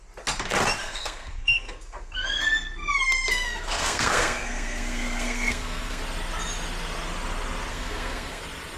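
A garage door opening: squeaks, a heavy thud about halfway in, then the door's motor running steadily.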